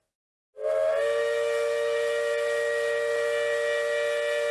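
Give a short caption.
Steam train chime whistle sounding several close notes together: a few quick short toots.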